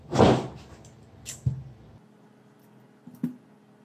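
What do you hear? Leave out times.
Irregular small mechanical clicks and taps from hand work on a Nikon DSLR's shutter assembly, a few of them louder with a dull knock.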